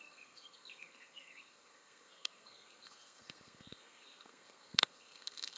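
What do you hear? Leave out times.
Birds chirping and singing outdoors, many short high calls scattered throughout over a faint steady hiss.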